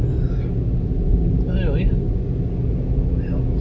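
Steady low rumble of a car on the move, heard from inside the cabin: engine and tyre noise on the road. A brief bit of voice comes about halfway through.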